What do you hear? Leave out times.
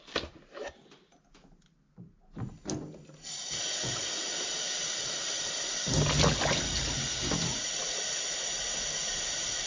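A kitchen tap runs into a stainless-steel sink and into an empty paper milk carton being rinsed out, with the splashing swelling as the carton fills and is tipped out.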